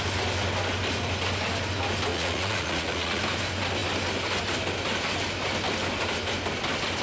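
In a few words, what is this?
passenger train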